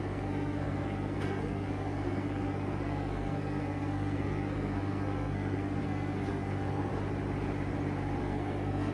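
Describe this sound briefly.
John Deere X758 garden tractor's three-cylinder diesel engine running steadily at a constant speed, with a few faint clicks over it.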